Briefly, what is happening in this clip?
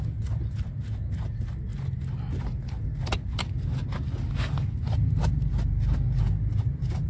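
A stiff hand brush scrubbing the bark at the base of a mai chiếu thủy (Wrightia religiosa) bonsai trunk to clear off moss and mould.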